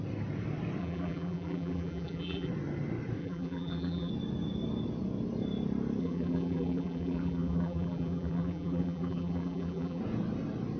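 Engine oil poured from a pail through a funnel into the filler of a Komatsu PC200-8 excavator's engine, over a steady low rumble.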